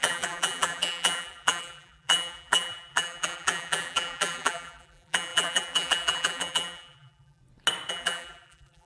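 A graduated cylinder of dry sediment rapidly tapped against the lab benchtop, about five or six knocks a second, each with a short glassy ring. It comes in four runs, the last one brief. The tapping packs the loose, disturbed sample down to bring its grains closer together.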